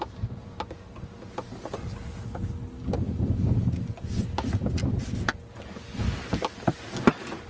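A cardboard box being opened and a person moving about inside it: scattered knocks, scrapes and rustles of cardboard, with a low rumble about three seconds in.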